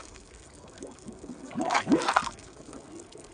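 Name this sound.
wet clay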